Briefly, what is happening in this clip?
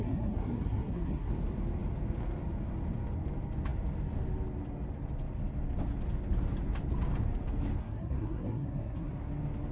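Cabin noise of a Scania Citywide diesel-electric hybrid bus under way: steady low drivetrain and road rumble.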